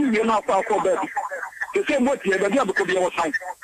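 Speech only: a voice talking continuously, as heard in a radio call-in broadcast.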